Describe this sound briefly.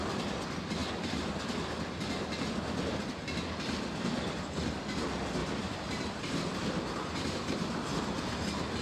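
Freight train of container flatcars rolling past at speed, its wheels clattering with a rapid run of clicks over the rails.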